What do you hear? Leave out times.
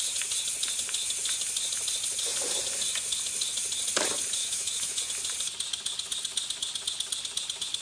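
PM Research model steam engine running on live steam, its exhaust and valve gear making a fast, even ticking beat.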